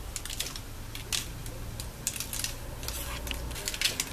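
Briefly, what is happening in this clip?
Sesame seeds sprinkled by hand onto egg-glazed pastries on a parchment-lined baking tray: faint, irregular light ticks as the seeds and fingers hit the paper and dough.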